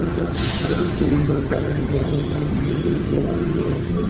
Estacion El Palomar, Provincia de Buenos Aires, Argentina - COVID announcement at the train station
Walking out of the train station, an almost desert street and a car passes by blasting a government annoucement of COVID lockdown.